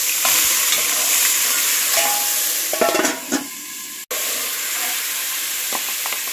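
Ground onion and garlic frying with a loud, steady sizzle in hot oil and caramelized sugar in a pan, with a few clatters of stirring about two and a half seconds in.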